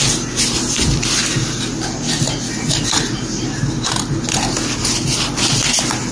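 Cotton-gloved hands handling a cardboard coin card and its presentation case: scattered light clicks and rustles of card and paper, over a steady low hum.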